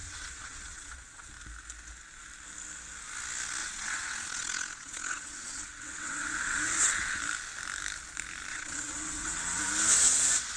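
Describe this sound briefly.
Distant enduro motorcycles, their engines revving up and down several times with a high buzz, heard on a phone microphone.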